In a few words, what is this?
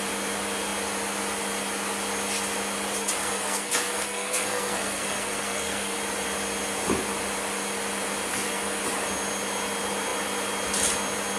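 vacuum cleaner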